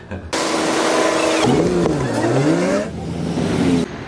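City street traffic at a bus stop, with a city bus's engine running. Loud traffic noise starts suddenly about half a second in, and about a second later an engine revs up and down twice.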